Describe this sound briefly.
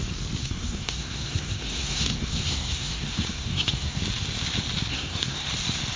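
Slices of beef sizzling on a flat stone heated in a campfire: a steady sizzle with occasional small pops.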